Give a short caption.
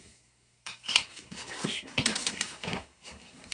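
Clinks and knocks of a glass cup and the plastic trays and lid of a styrofoam egg incubator being handled, with stretches of water being poured into the incubator's water channel.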